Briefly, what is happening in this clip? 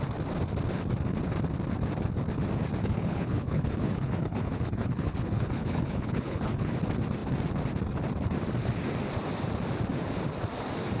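Steady low rumble of a car driving along a paved road, made of tyre, engine and wind noise with no breaks.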